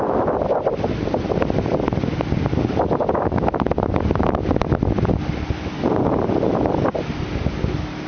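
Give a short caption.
Wind buffeting the microphone of a camera carried aloft under a parasail.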